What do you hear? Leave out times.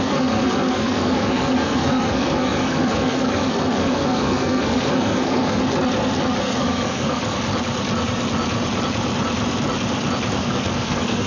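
Packaging machine fitted with a thermal transfer coder running steadily at high speed.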